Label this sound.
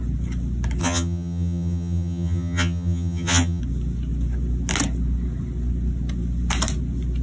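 playing cards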